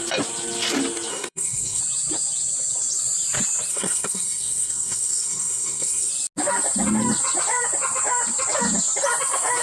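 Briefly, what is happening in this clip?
Chickens clucking, with scattered calls over a steady high-pitched hiss. The sound cuts off abruptly and changes several times, as short clips are joined.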